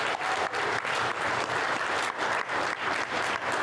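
Audience applauding: many people clapping, dense and steady, for a student being called up for an award.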